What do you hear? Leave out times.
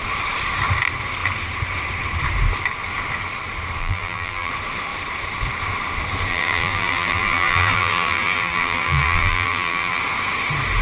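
Whitewater rapids rushing as a steady hiss, heard through a GoPro's waterproof housing. Scattered short low thumps and a few sharp knocks break in as water and the paddle strike the kayak and camera.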